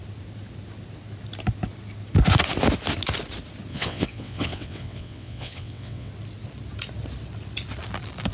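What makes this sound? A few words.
chewing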